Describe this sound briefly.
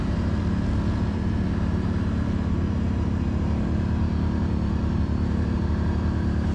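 Can-Am Outlander 1000 XMR ATV's V-twin engine running steadily under way, its pitch dipping briefly a few times as the throttle is eased and picked up again.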